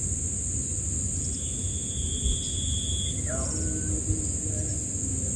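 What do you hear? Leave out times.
Steady high-pitched insect buzz, cricket-like, over a low rumble of outdoor background noise.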